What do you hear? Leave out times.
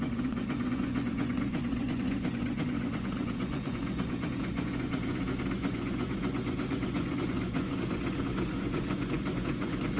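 HL VX-800 scale model V8 petrol engine running steadily, loud and even throughout.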